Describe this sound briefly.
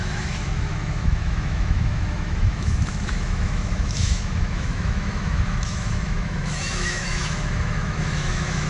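Ponsse Bear forest harvester's diesel engine running steadily, with short hissing bursts several times.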